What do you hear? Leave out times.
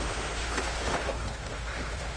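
Small sea waves washing and lapping against shore rocks.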